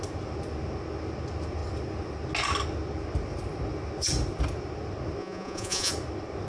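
Sharp plastic clicks and scrapes from the cap of a plastic salad-dressing bottle being worked at to open it; the cap is stiff and hard to open. The loudest click comes about two and a half seconds in, with others around four and five and a half seconds in.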